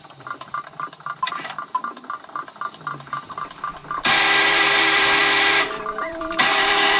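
Hafco AL320G metal lathe started about halfway through, its spindle running steadily with a whine and a hiss for a thread-cutting pass. The sound drops briefly about a second and a half after starting, then picks up again. Faint, even ticking comes before it starts.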